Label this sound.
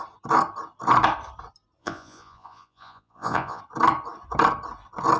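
scissors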